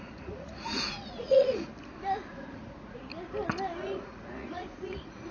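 A child's voice calling and squealing, without clear words, in short scattered outbursts; the loudest is a short high cry a little after a second in. A brief rushing noise comes about half a second in.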